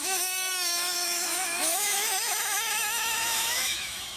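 Nitro-engined RC truggy racing on a dirt track: its small glow-fuel engine whines at high revs, the pitch dipping and climbing again as the throttle is eased and opened, fading about four seconds in.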